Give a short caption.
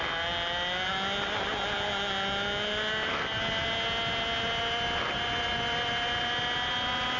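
IAME X30 125cc two-stroke kart engine, heard from on board at racing speed.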